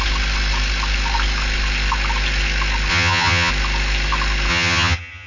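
Philips Senseo pod coffee machine running an empty hot-water flush into a mug: its pump makes a loud, steady buzz over faint trickling, then cuts off suddenly about four and a half seconds in as the flush ends.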